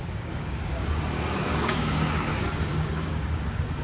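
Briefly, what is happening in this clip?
Street traffic noise.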